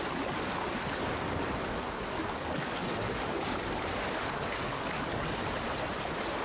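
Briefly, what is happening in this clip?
Ocean surf.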